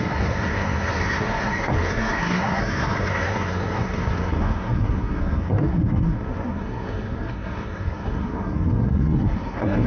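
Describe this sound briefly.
XZ38 squeeze hose pump running steadily as it transfers mud: a constant mechanical hum with a faint steady whine, broken by a few sharp knocks.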